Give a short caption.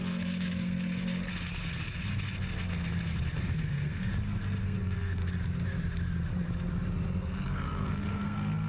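Onboard sound of a historic saloon race car's engine under hard throttle. Its pitch climbs and drops sharply several times as it shifts up through the gears.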